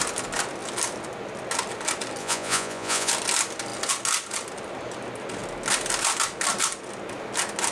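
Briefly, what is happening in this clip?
Rubik's cube being turned fast: rapid plastic clicking in bursts with short pauses between.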